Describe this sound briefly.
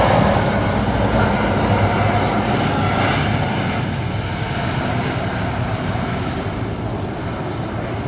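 Military fixed-wing aircraft flying past.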